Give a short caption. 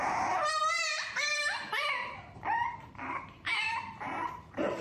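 Puppies whining and yipping: a run of short, high, pitch-bending cries.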